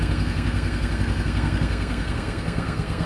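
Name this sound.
motorcycle engine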